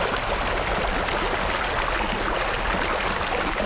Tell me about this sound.
Soundscapes > Nature
Daytime recording of flowing mountain river water. Recorded with a Zoom H1essential.